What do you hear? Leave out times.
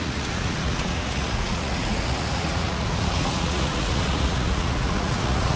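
Wind buffeting a car-roof-mounted camera's microphone over a steady hiss of tyres rolling through water on wet pavement. The noise grows gradually louder.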